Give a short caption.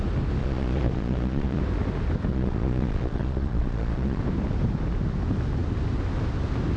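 Wind buffeting the microphone in a deep, even rumble over the steady wash of open-sea waves.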